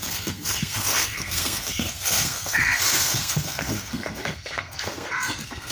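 Farmyard sounds: scattered rustles and knocks as cattle and goats move about on straw and dirt, with two short bird calls, about two and a half seconds in and again near the end.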